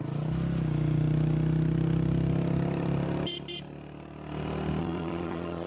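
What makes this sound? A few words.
motorcycle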